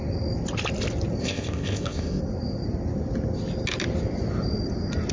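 Light water sounds as a baby striped bass is released into the lake from a kayak. Two short clicks sound about one second and four seconds in, over a steady low rumble.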